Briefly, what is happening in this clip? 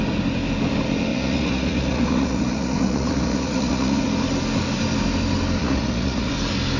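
Sailing yacht's engine running steadily as the boat motors along, over wind and water noise.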